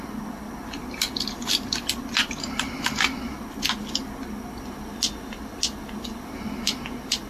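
Light, sharp plastic clicks and taps from car smart-key fobs being handled and knocked together in the hand. They come scattered and irregular, the sharpest about two seconds in, over a faint steady hum.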